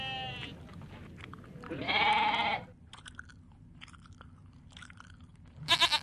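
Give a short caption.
Goat bleating several times.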